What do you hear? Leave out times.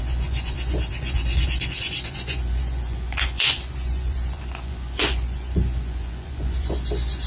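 Alcohol marker tip rubbing over glossy photo paper in quick short strokes, colouring in a drawing.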